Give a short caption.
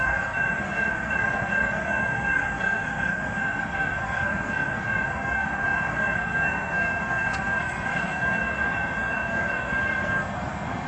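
Idling diesel freight locomotives.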